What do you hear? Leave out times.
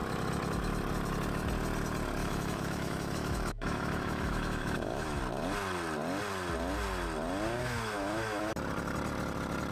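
100cc two-stroke motorised-bicycle engine running under way, its pitch wavering quickly up and down in stretches as the throttle is worked.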